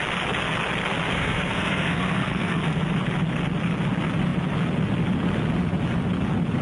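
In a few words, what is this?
rocket engine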